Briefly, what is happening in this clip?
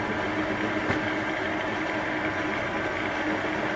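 Chinese metal lathe running steadily with its motor and gearing humming, while a small shank drill in the tailstock is fed into a cast aluminium workpiece.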